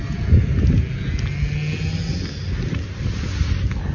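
Wind rumbling on the phone's microphone, over the steady drone of lawn mowers running in the distance.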